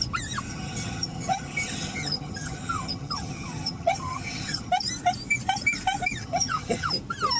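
Small white poodles whining and yipping in excitement: many short, high-pitched rising and falling cries, coming thicker in the second half.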